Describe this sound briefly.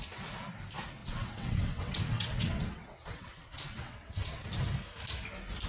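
Rain falling steadily and running off a roof edge: a dense patter of drops and splashing water, with irregular low rumbles.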